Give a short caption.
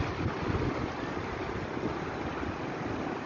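Sea water surging up through a hole in a flat coastal rock shelf and draining back down into it, with waves washing over the rock. Wind buffets the microphone throughout, a gusty low rumble under the water's hiss.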